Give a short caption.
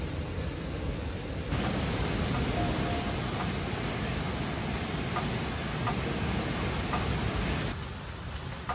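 Steady rush of a waterfall's falling water.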